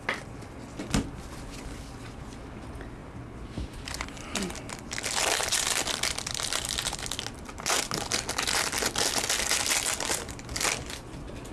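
A foil trading-card pack wrapper being torn open and crinkled: a dense run of sharp crackles lasting about six seconds, starting about halfway through. Two light taps come from handling cards near the start.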